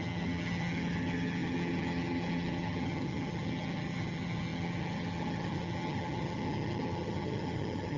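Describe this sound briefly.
Kubota DC-70 combine harvester's diesel engine running steadily under load as it cuts rice.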